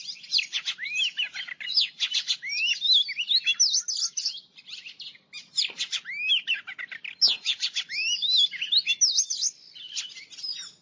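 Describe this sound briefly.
Oriental magpie-robin singing: a varied stream of rapid whistled phrases.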